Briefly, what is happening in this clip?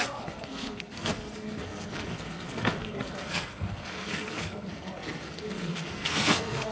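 Plastic-wrapped packets rustling and crinkling as a hand digs through a crate of them, with scattered sharp crackles.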